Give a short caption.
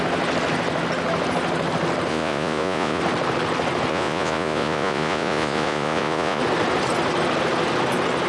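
Helicopter running steadily, its rotor beating rapidly over a constant engine drone.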